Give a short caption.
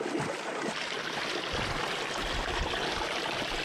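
Hands splashing and scooping in shallow water in a small rock-lined hot spring pool.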